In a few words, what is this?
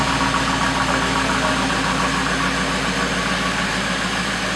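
truck engine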